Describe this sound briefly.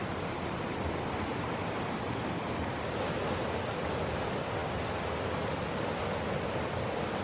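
River water rushing steadily, loud and close, with no break or change.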